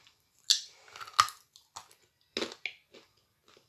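Close-up crunching and chewing of dry edible clay (Astana 'Ideal' clay): a few sharp crunches as it is bitten and chewed, loudest in the first half.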